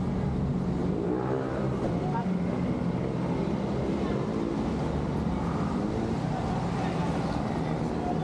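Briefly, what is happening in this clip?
Busy street ambience with a motor vehicle engine running steadily and voices in the background.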